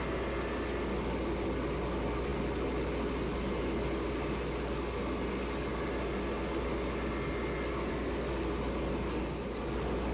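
Small wood lathe running steadily, spinning a stabilized-wood pen blank on a mandrel while a hand-held turning tool works against it. The sound dips briefly near the end as the tool comes away.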